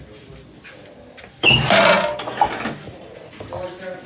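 A single loud, sudden crash about one and a half seconds in, dying away within about half a second.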